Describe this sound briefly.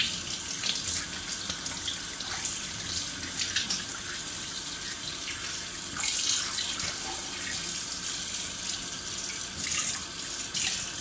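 Kitchen tap running into the sink, its stream splashing over a raw salmon fillet as it is rinsed by hand, with louder splashes now and then as the fish is turned under the water.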